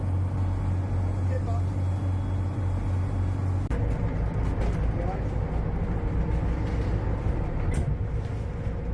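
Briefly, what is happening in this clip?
A motor engine running steadily with a loud, low drone.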